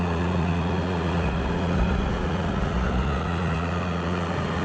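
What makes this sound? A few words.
tractor engine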